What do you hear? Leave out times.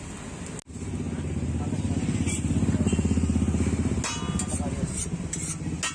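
Steady low engine rumble of nearby traffic, with voices in the background.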